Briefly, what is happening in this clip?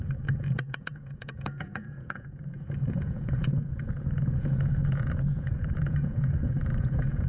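Mountain bike riding a dirt and gravel trail, heard from a camera mounted on the bike: a steady rumble of wind and tyres with frequent clicks and rattles from the bike and loose stones.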